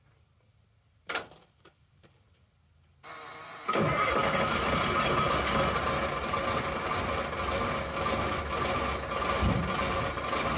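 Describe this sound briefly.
Footsteps and a door clunk.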